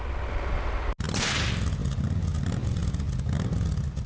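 Wind and engine rumble from an onboard camera on a moving Triumph Tiger 1200 GT Explorer motorcycle, cut off abruptly about a second in. A whoosh transition effect follows, then a steady low rumble carries on.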